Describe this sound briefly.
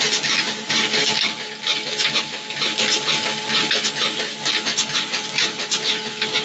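Belt-driven grain grinding mill running and grinding grain: a steady whine with irregular crackling and rattling of grain in the mill.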